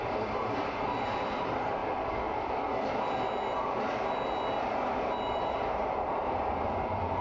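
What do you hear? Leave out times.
Cabin noise of an MTR Kinki Sharyo–Kawasaki train running through a tunnel: a loud, steady rumble of wheels on rail and traction equipment.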